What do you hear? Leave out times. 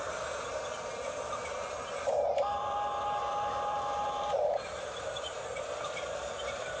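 Small electric gear motors of a Huina 1569 RC bulldozer whirring over a steady mechanical hum.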